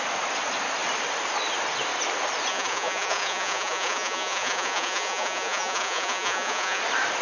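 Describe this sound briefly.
Countryside ambience: a steady high-pitched insect drone over a constant hiss.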